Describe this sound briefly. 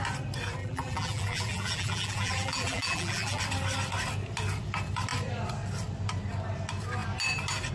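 Metal spoon stirring a thick creamy mixture in a bowl: continuous wet scraping with irregular clinks as the spoon knocks the bowl's side.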